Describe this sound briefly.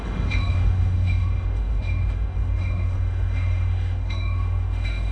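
Commuter train arriving at a station: a steady low rumble from the train.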